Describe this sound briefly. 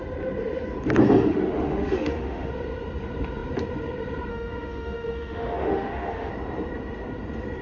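Chūō Rapid Line E233-series electric train running, heard from just behind the driver's cab: a steady rumble of wheels on rail under a constant hum. Sharp clacks over rail joints and points come now and then.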